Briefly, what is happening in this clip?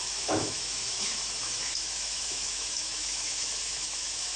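Samosas deep-frying in oil in a wok on a low flame: a faint, steady bubbling sizzle.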